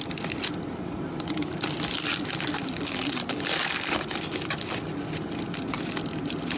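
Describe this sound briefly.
Panini Mosaic NFL blaster boxes and card packs being torn open by hand, with crinkling and tearing of wrappers and cardboard in bursts separated by short pauses.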